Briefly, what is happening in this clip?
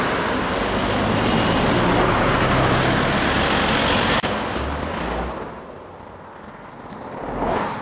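Road traffic.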